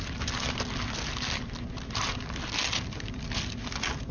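Thin Bible pages being leafed through: a series of soft paper rustles and crinkles, the strongest about three seconds in.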